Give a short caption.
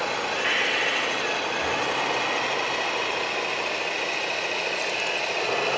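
Radio-controlled model wheel loader and dump truck at work: the whine of small electric motors and hydraulics, rising and falling in pitch, over rattling and scraping of dirt and gravel.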